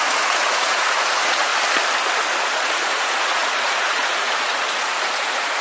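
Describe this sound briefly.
A stream rushing steadily, with no break.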